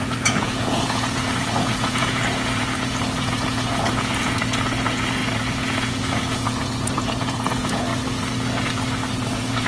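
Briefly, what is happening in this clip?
Bánh tiêu dough deep-frying in hot oil in a stainless steel pot: a steady sizzle with scattered sharp clicks as the puffed donut is turned with wooden chopsticks. A steady low hum runs underneath.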